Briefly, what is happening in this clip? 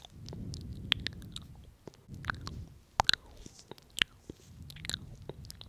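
Wet mouth sounds made right against a wired earphone's in-line microphone: irregular lip smacks, tongue clicks and sucking sounds in quick, uneven runs with soft breaths between them.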